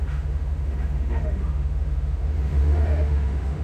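Ford E350 shuttle bus under way, heard from the driver's seat: a steady low rumble of engine and road noise, swelling around three seconds in.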